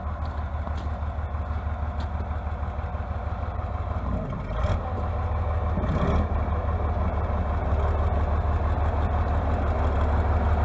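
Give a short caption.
Diesel engine of an Atlas AB 1602 wheeled excavator running as the machine drives up, growing steadily louder.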